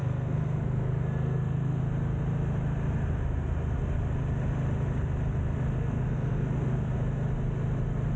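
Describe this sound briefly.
BMW F900XR parallel-twin engine running under way, a deep steady note mixed with wind rush on the camera's built-in microphones.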